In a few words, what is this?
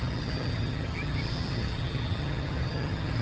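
freight train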